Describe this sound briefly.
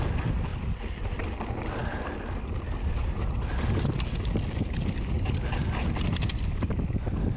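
Mountain bike ridden fast over a dirt trail: wind buffets the camera microphone with a steady low rumble, and the bike rattles and knocks over the bumps.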